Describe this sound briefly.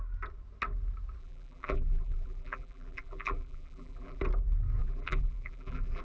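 Water rushing and splashing along the hull of a 2-metre radio-controlled ACC One Design model yacht sailing fast and heeled.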